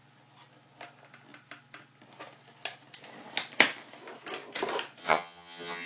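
Cardboard packaging being handled and pulled apart by hand: a run of light clicks, scrapes and rustles that grows busier, with a couple of sharper knocks, the loudest a little past the middle.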